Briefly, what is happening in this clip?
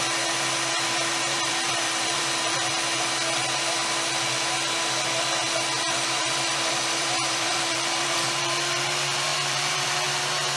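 Vevor portable metal-cutting bandsaw running steadily as its blade cuts through a short piece of metal pushed into it by hand.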